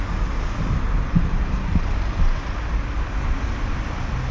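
Road traffic going by, with a steady low rumble of wind on the microphone.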